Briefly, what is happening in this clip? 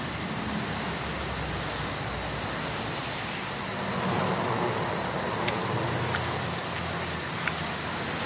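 Crickets chirring steadily at night, one constant high trill, over a low hum.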